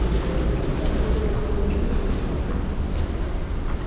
berlin, john-f.-kennedy-platz: townhall - the city, the country & me: townhall, citizen centre
ambience of the hall in front of the citizen centre
the city, the country & me: october 29, 2014
Berlin, Germany, 29 October 2014, ~10:00